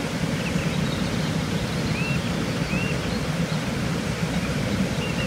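Outdoor ambience: a steady low rumble with a few faint, short, high chirps from a bird, one about two seconds in, another a second later and a pair near the end. The slug's feeding itself is not heard.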